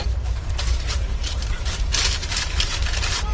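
Spoon scraping and clinking inside a steel tumbler as jhalmuri (spiced puffed rice) is stirred, a quick irregular run of clicks and scrapes. Underneath is the steady low rumble of the moving train.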